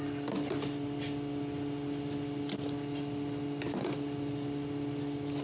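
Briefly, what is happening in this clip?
Thick soap paste poured and scraped from a plastic cup onto wet sponges in a stainless steel sink.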